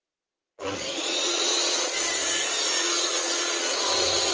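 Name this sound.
table saw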